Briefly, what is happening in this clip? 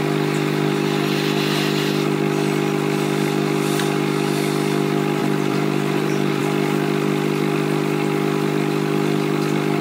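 Steady electric hum of aquarium equipment, a pump running at an even pitch.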